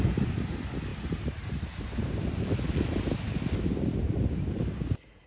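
Wind buffeting a phone's microphone at the seashore, a heavy low rumble with the wash of small waves beneath it. It cuts off suddenly about five seconds in.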